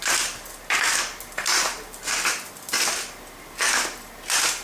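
Pepper mill grinding pepper onto potatoes: a regular series of short rasping grinds, about one every three quarters of a second.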